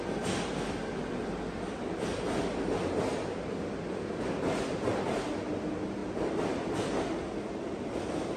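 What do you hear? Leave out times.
Tangara double-deck electric train in an underground station: its equipment hums steadily while it stands at the platform.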